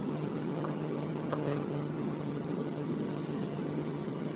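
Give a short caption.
Gas forge burner running with a steady roar, with a few light metallic clicks.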